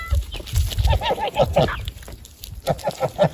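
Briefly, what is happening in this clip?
Domestic chickens clucking as they feed.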